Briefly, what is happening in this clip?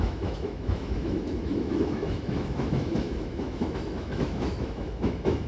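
Hankyu Kobe Line electric train heard from inside the carriage as it pulls away and gets up to speed. A faint rising whine comes first.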